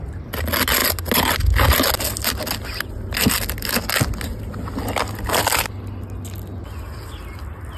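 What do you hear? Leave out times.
Knife carving through the crisp crackling skin of a whole roast pig.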